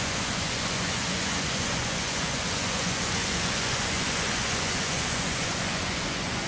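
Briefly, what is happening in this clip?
A waterfall's steady rush of falling water, loud and unchanging throughout.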